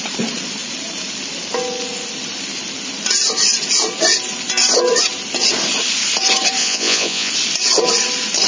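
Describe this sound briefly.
Metal spatula stirring and scraping taro leaves and prawns around a metal karahi over a steady frying sizzle, each stroke drawing short metallic ringing tones from the pan.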